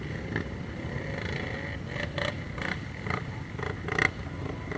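ATV engines running at low speed, a steady low rumble broken by several short crackles on the microphone, the loudest about four seconds in.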